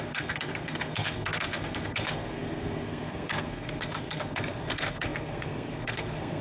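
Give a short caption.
Typing on a computer keyboard: irregular bursts of key clicks.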